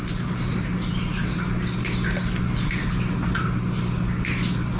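A few faint, scattered clicks of pliers and hookup wire being handled, with one sharper click about four and a half seconds in, over a low steady hum.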